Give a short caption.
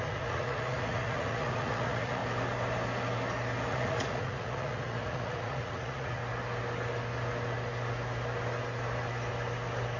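Metal lathe running steadily under power while taking a turning pass on a small workpiece.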